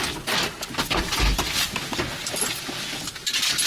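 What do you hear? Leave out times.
People getting out of a parked Chevrolet truck: a run of sharp clicks and knocks from door handles and fittings.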